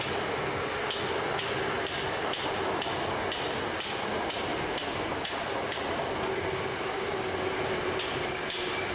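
Construction hammering, sharp strikes about two a second, over a loud steady rushing noise.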